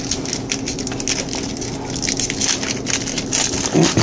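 Panini Prizm football cards handled by hand, with light crinkling and scattered small ticks as the cards and pack wrappers are shuffled and sorted, over a faint steady hum.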